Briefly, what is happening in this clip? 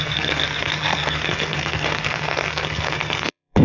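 Frogs calling.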